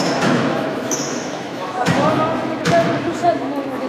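A basketball bouncing on a hardwood court floor, a few separate sharp bounces as the ball is handed to the shooter at the free-throw line, with voices talking in the gym.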